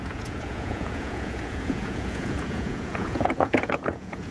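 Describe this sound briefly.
Wind rumbling on the microphone and waves washing over a stony beach, with rubber boots knocking the cobbles underfoot a few times.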